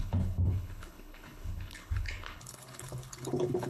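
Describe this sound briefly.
Close-miked eating sounds: wet squelches and smacks of fingers mixing and scooping rice with curry on a plate, and chewing.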